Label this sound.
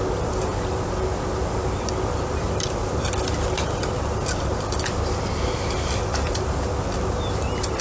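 bird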